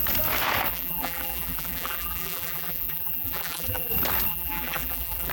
R. do Monte da Poça, Portugal - sound walking the dog
Braga, Portugal, 10 August, ~22:00